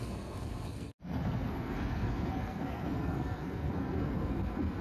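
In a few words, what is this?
vehicle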